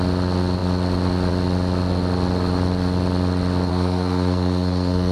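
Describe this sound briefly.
Aviat Husky A-1C light aircraft's piston engine and propeller running steadily at takeoff power through liftoff and climb-out, a loud, even drone.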